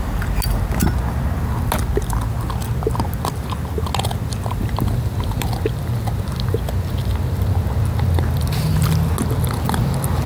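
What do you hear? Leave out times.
Husky gnawing on a large femur bone.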